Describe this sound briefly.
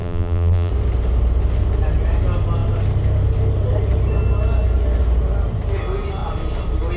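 Cabin noise aboard an Alexander Dennis Enviro500 double-decker bus on the move: a steady engine and road rumble with rattles and clicks from the bodywork.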